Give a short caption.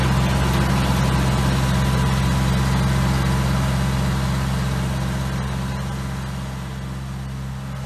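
Antique tractor engine running steadily, driving a Foley Belsaw M14 circular sawmill.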